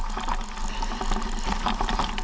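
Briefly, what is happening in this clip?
Continuous low rumble and rattle of travel over a stony gravel track.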